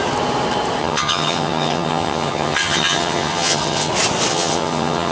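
Metal spatula clinking against a roti griddle and cart: a few sharp metallic clinks, one ringing briefly about half a second in.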